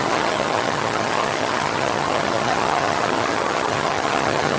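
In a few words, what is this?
noise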